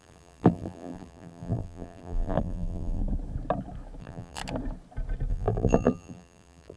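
Underwater water noise and handling sounds from a spearfishing diver's gear: sloshing and rumbling water with sharp knocks and clicks as the speargun and its line move against the underwater camera. A brief high tone sounds about five and a half seconds in.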